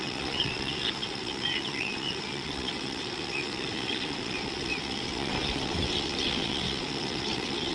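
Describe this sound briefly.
Outdoor bush ambience: scattered short chirps and calls of small birds over a steady low rushing noise and a constant thin high tone.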